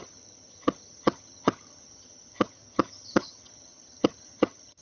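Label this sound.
stone on wood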